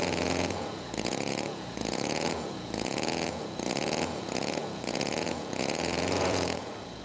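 Cison miniature V-twin model engine, a small spark-ignition four-stroke, running and being revved up and down by hand about seven times, roughly once a second. Its pitch rises and falls quickly with each blip of the throttle, showing good throttle response, and then it fades away near the end.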